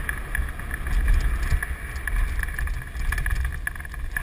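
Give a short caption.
Mountain bike riding fast down a dirt trail, heard from a camera mounted on the bike: wind buffeting the microphone over a steady rumble of tyres and frame on the rough ground.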